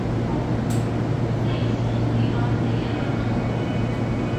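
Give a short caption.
Steady low hum of a Toyo Rapid Railway 2000 series electric commuter train.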